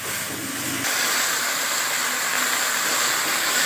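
Minced chicken and onions frying in oil in a wok, a steady sizzling hiss that gets a little louder about a second in, as a wooden spatula stirs them. The chicken is giving off a little water as it cooks.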